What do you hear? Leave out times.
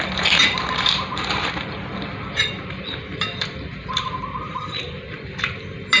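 Metal cutlery clinking and scraping against a plate while eating: irregular sharp clinks.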